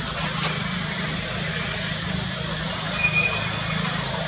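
Steady low motor hum, with one short, thin high chirp a little after three seconds in.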